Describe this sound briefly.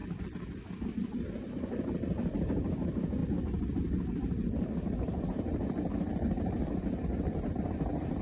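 Sri Lanka Railways class S13 diesel multiple unit running on the track, with a repeated knocking from a wheel that has a flat spot worn on its tread.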